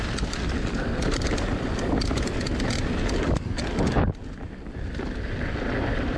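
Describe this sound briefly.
Electric mountain bike ridden fast down a leaf-covered dirt trail: tyres rolling over leaves and dirt, with wind on the microphone and frequent rattles and knocks from the bike over bumps.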